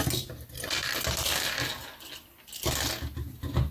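Small plastic LEGO Technic connector pins clattering and rattling as they are shaken out of a LEGO beam-frame container onto a hard table. The clatter comes in two bursts, with a short pause between them.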